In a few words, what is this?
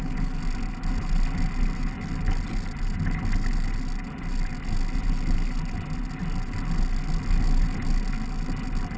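bicycle riding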